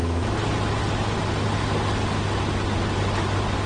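Cessna 172SP's four-cylinder Lycoming engine and propeller droning steadily in flight, heard from inside the cockpit; the drone steps up slightly in pitch about half a second in.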